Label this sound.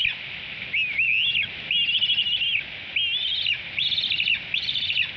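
bald eagle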